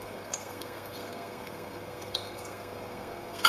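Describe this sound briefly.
Kitchen handling sounds as a soy sauce bottle and a ceramic baking dish are worked on a stone countertop.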